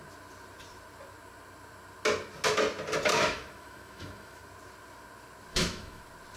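Kitchen clatter: a quick run of knocks and clanks about two seconds in, then a single knock near the end.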